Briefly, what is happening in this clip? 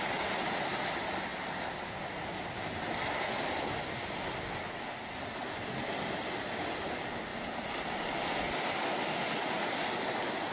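Sea surf: small waves breaking on a rocky shore.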